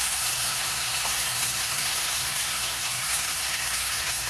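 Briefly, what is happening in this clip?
Italian sausages frying in a skillet, a steady sizzle, as sliced bell peppers and onions are scraped into the pan from a cutting board with a wooden spatula.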